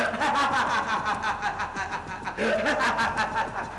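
A person laughing loudly in rapid pulses, in two long bouts with a short break in between.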